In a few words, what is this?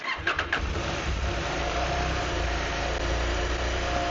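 motorcycle engine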